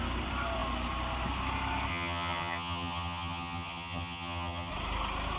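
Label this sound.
tractor engine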